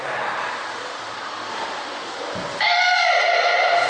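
A child's karate kiai during a kata: one loud, high-pitched shout almost three seconds in, held for about a second.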